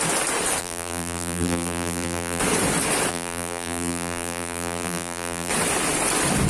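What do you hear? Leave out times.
Heavy rain falling on concrete, a steady hiss of drops and runoff.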